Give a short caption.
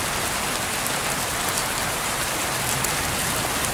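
Steady rain falling, an even hiss and patter with a few louder ticks scattered through it.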